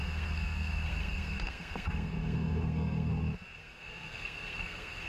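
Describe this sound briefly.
ATV engine running at a steady speed while being ridden along a road.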